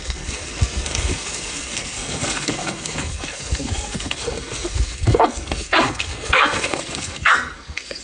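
Baboons giving four loud, sharp alarm barks in quick succession about halfway through, each rising in pitch, over a steady low background rumble and hiss.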